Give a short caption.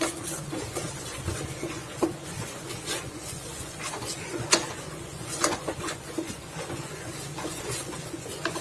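Wooden spatula stirring and scraping a thick mustard and coconut paste around a kadai as it fries, with irregular scrapes and taps against the pan.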